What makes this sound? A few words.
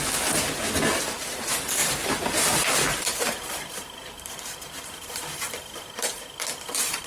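packaging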